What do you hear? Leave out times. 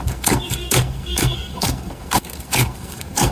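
Slime being squeezed and pressed by hand, a dense run of crisp clicks and pops as air pockets in it burst.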